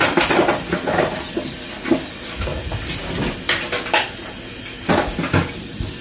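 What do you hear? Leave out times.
Pans, dishes and utensils clattering and clinking as they are handled.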